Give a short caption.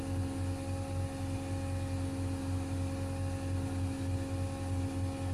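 Cat CW34 pneumatic-tyred roller heard from inside its cab, its diesel engine and drive running steadily with a low, pulsing hum and a steady whine.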